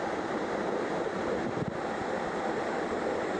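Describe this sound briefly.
Rushing water of a small mountain-gorge waterfall and torrent.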